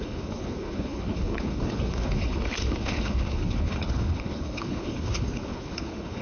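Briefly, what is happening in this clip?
Long-tailed macaques chewing and nibbling food: scattered small clicks and crunches over a low rumble.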